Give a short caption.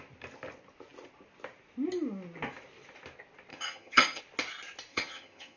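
Knives and forks scraping and clinking against plates in irregular clicks as two people cut and eat a meal.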